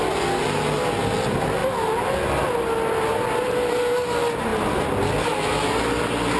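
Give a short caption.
Several Pro2 short-course off-road race trucks with V8 engines running hard round a dirt track, their engine notes overlapping and rising and falling as they accelerate and back off.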